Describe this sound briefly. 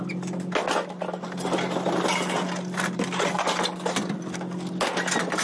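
Scrap metal being unloaded from a trailer by hand: a steady run of irregular clanks, rattles and crashes as pieces are thrown off onto the pile and shifted on the trailer deck, over a steady low hum.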